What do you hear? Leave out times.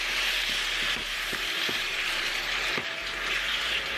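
Chicken pieces frying in a sauce in a nonstick pan with a steady sizzle.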